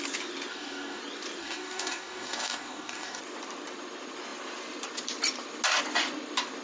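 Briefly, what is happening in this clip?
Several short bursts of a cordless power tool working the truck's sheet-metal body.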